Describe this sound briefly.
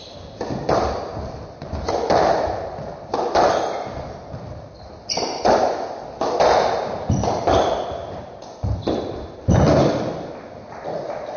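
Squash rally.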